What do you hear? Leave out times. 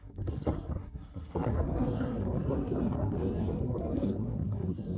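Wind buffeting the microphone in a loud, gusting low rumble.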